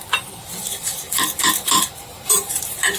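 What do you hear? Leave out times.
A spoon stirring a mixture in a bowl, with rapid clinks against the sides in two long bouts and a short pause between.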